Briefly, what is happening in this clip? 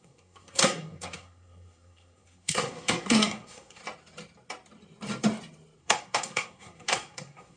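Metal pliers clicking and scraping on the microwave oven lamp's spade terminals and the sheet-metal cavity wall as the wire connectors are worked off, in a string of irregular sharp clicks and knocks.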